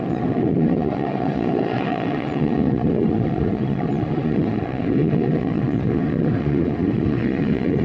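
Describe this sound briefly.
Two diesel locomotives hauling a double-stack container train as it approaches, their engines giving a steady, throbbing drone.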